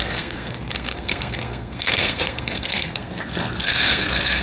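Small plastic bag of diamond painting drills crinkling as it is handled. It gives a run of small crackles, with louder crinkling bursts about two seconds in and again near the end.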